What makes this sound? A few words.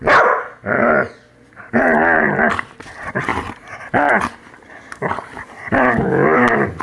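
dog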